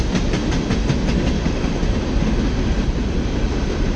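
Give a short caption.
Empty steel coal hopper cars rolling past with a steady rumble, their wheels clicking rhythmically over the rail joints.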